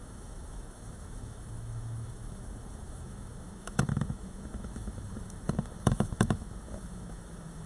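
Steady background hiss and low hum in a large church, broken by a knock about three and a half seconds in and a quick run of three or four knocks about two seconds later.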